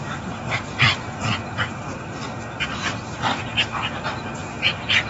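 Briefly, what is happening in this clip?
Two dogs play-wrestling on grass.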